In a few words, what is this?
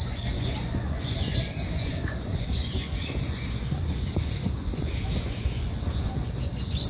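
bird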